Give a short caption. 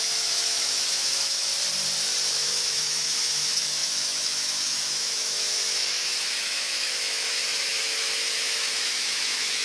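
Coil nail welding machine running steadily: a constant loud hiss with a low hum and a mid-pitched tone that fades in and out.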